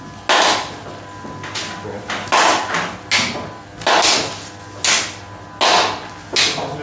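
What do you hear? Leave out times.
Hands clapping out a clapping game.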